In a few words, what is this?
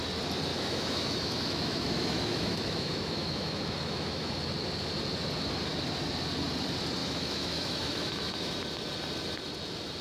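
truck engine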